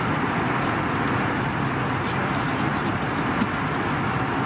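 Steady roar of an Airbus A320's cabin in flight: engine and airflow noise, with a few faint clicks.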